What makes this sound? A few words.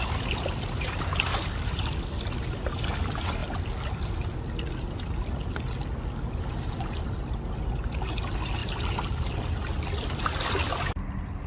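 waves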